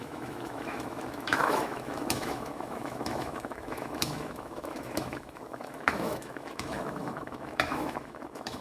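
Cassava chunks in coconut milk bubbling steadily in a pan at a simmer, the coconut milk not yet absorbed. A few sharp knocks are heard as the pan is stirred with a spatula.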